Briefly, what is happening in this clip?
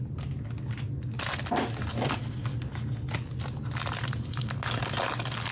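Cardboard blaster box of Illusions football cards being opened and its foil card packs handled and torn open: irregular crinkling and tearing with a few sharper crackles.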